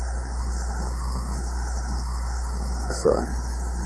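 A steady low electrical mains hum, with one short spoken word near the end.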